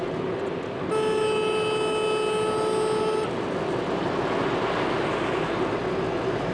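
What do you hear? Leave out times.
Steady road and engine noise inside a car's cabin at highway speed.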